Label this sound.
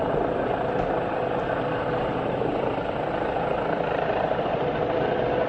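helicopter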